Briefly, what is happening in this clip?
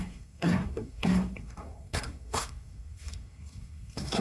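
Handsaw cutting across a pine/spruce timber beam in quick strokes.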